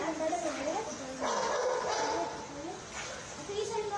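Indistinct voices close by, with a louder, sharper sound that breaks in about one and a half seconds in and lasts under a second.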